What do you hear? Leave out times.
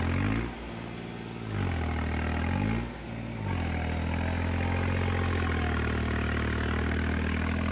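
New Holland 3630 tractor's three-cylinder diesel engine under full load as its wheels spin in deep mud.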